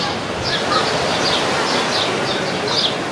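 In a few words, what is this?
bird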